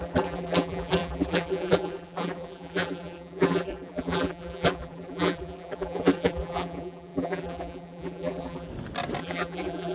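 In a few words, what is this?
footsteps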